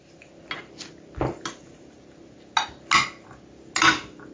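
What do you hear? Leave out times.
Two metal spoons tossing diced cauliflower, potato and pepper in a glass baking dish, clinking against the glass.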